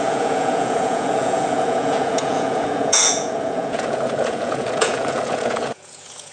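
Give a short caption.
Dry couscous poured from a glass clip-top jar into a glass bowl: a steady hiss of pouring grain.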